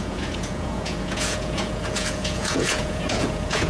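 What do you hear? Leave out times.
Footsteps on a hard floor as two people walk past.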